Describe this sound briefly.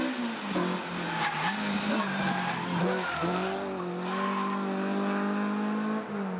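Renault Clio Sport's four-cylinder engine running hard as the car drives a rally stage and passes close by.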